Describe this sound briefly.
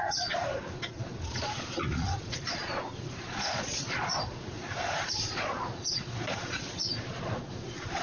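Dry, gritty sand-cement with small stones being scooped and crumbled through the hands, a crunchy pouring and pattering as handfuls fall back onto the heap. Birds chirp repeatedly in the background.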